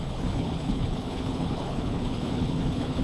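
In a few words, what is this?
thunder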